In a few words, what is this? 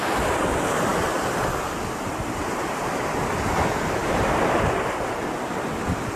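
waves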